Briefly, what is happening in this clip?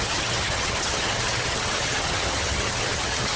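Steady rain falling, an even hiss of many drops with a few single louder drops standing out now and then.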